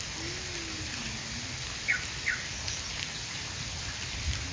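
Steady hiss of rain falling, with two short high chirps about two seconds in.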